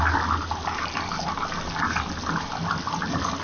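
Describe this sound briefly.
Beef trotter (paya) broth boiling in an open wok: irregular small bubbling pops.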